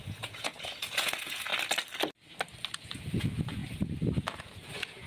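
Knife peeling a raw potato: small, sharp scraping clicks of the blade through the skin, over irregular low rumbling noise on the microphone. The sound cuts off abruptly a little over two seconds in, then the clicks and rumble resume.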